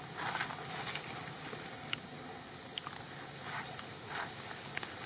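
A steady, high-pitched chorus of insects, with short crackles of dry leaf litter scattered through it as a baby macaque moves over the leaves.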